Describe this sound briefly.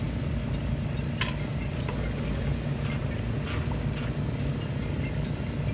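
A paddle knocking a few times against a large metal pot of simmering pork skin as it is stirred, over a steady low mechanical rumble.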